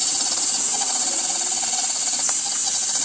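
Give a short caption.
Angle grinder running and grinding the plastic screw bosses off the back of a pond tank connector.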